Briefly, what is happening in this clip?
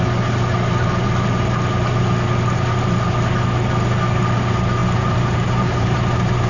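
Steady hum of running aquarium equipment, with an even hiss and a faint steady whine over it, unchanging throughout.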